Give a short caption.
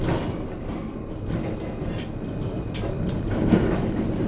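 Tram running slowly, a steady rumble broken by scattered clicks, knocks and creaks from the wheels and car body.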